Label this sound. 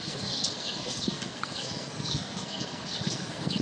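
footsteps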